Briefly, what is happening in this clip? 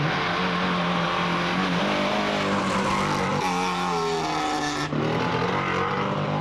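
Rally cars driven hard on a stage, their engines revving high and dropping in pitch at each gear change, with some tyre squeal and skidding. The engine sound changes abruptly a few times as different cars pass; among them are Lada 2107-type saloons.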